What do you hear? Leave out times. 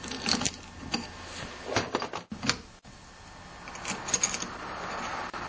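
Irregular light metallic clicks and clinks as a connecting rod with its piston is handled, fitted and its cap worked onto a Tecumseh small-engine crankshaft by hand.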